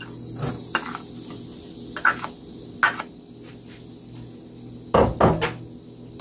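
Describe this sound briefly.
Chopped garlic sizzling in hot oil in a stainless steel pot, with a spatula knocking and scraping against the pot as it is stirred.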